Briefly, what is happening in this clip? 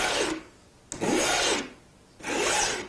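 Hand file stroked across the point of a game-fishing hook propped against a bench.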